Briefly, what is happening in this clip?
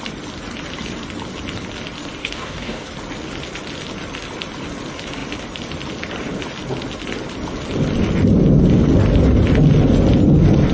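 Steady rain falling.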